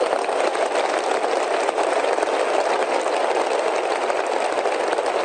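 Steady, dense applause from a large audience in a big conference hall.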